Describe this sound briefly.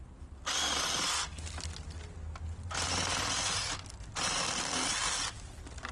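Cordless Denzel reciprocating saw cutting into a tree branch in four short bursts.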